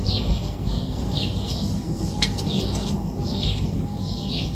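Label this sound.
bird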